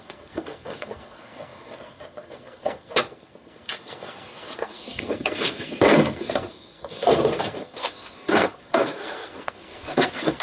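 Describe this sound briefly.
Irregular clunks and knocks with short scraping sounds in between, from hands-on work around a car.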